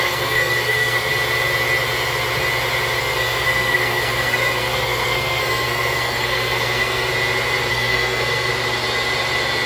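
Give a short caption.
Electric polisher running steadily with a 3M 4100 Super Shine pad spinning on wet shower glass, buffing off hard-water spots. It makes a constant motor whine with a steady high tone.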